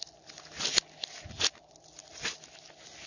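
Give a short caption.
Hands kneading and pressing a mound of glossy slime: irregular wet squishes and crackles.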